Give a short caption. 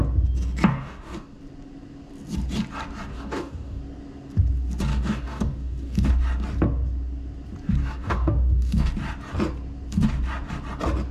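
Chef's knife slicing a yellow bell pepper into strips on a wooden cutting board.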